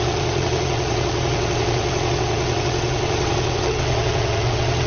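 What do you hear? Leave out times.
Toyota MR2's turbocharged 3S-GTE four-cylinder idling steadily as it warms up, with the distributor set roughly to a middle position and the ECU held in diagnostic mode; it sounds smooth.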